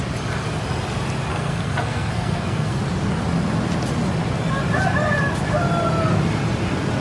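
A rooster crowing once, about four and a half seconds in, over a steady low background rumble.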